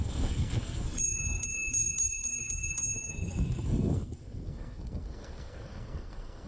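Bicycle bell rung rapidly, about seven quick dings in two seconds starting about a second in, over a steady low rumble.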